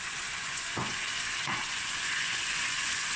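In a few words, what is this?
frying pan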